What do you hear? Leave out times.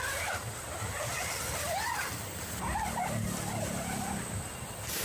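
Nylon dome tent handled as its door flap is opened.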